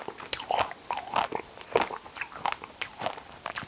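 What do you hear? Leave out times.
Close-miked biting and chewing of a milk caramel ice cream bar: many sharp crunches as the coating breaks, with wet chewing between them.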